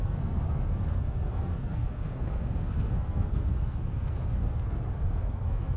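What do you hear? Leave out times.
Steady wind buffeting the microphone of a moving bike: a dense low rumble with hiss above it, unbroken throughout.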